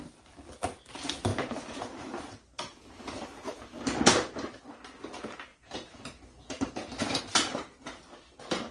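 A cardboard product box being handled: irregular rustling and scraping with scattered knocks, the loudest about four seconds in.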